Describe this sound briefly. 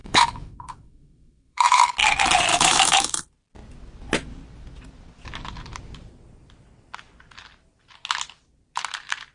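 Candy wrappers being crinkled and torn open in several bursts, with sharp clicks of small candies dropping in between.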